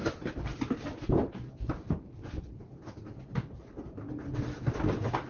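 Cardboard product box being handled and opened: light scrapes and rustles of the card with a few sharp taps, one about one and a half seconds in and two near the end.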